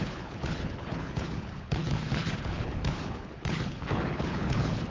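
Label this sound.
bangs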